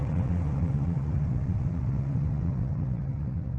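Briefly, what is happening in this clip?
Jet-drive rescue catamaran with twin two-stage waterjets running at speed close by: a deep, steady engine-and-water rush.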